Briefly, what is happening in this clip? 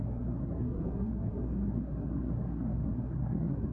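Inside an N700-series Shinkansen car as the train pulls out and gathers speed: a steady running rumble.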